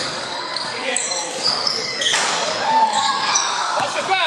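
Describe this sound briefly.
A basketball game in an echoing gym: the ball bouncing on the hardwood floor amid players' indistinct voices.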